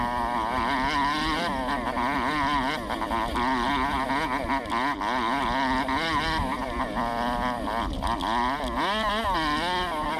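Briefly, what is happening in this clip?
Small 125cc four-stroke dirt bike engine revving up and down under constantly changing throttle while riding.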